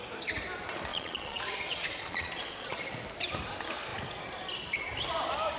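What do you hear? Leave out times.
Badminton doubles play in a large sports hall.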